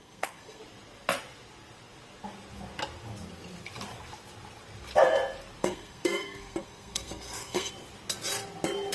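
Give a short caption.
Metal ladle clinking and scraping against a pan and a ceramic serving bowl as a shrimp and bitter-gourd stir-fry with its sauce is spooned out.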